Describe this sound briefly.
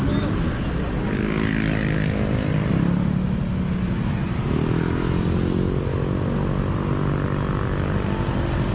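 Busy city street traffic: cars and a heavy truck passing close, their engines rumbling louder as they go by, with car horns tooting.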